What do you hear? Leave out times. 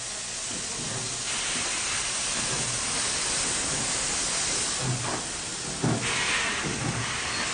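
Alco Tipo 70 steam locomotive standing under steam, with steam hissing from around its cylinders. The hiss swells and eases in long surges, with scattered low knocks.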